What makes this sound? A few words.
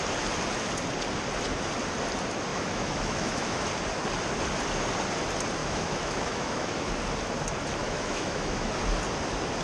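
river rapids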